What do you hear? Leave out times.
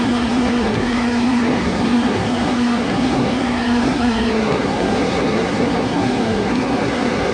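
Compact track loader's diesel engine running steadily with a constant droning hum.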